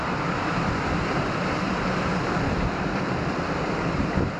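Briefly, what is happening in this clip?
Hurricane storm surge churning and spilling over a wooden seawall railing: a steady, loud rush of surf and splashing water, with wind gusting on the microphone.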